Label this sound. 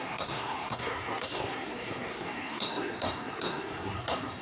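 tool strike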